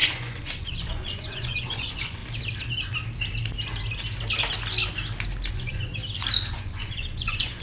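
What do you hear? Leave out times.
Backyard poultry birds calling: constant rapid chirping.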